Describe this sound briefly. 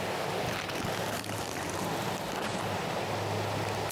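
Steady rushing of a jungle creek.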